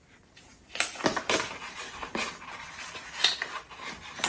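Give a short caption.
Packaging crinkling and rustling as a braided charging cable is unwrapped: a string of short, irregular, scratchy crackles.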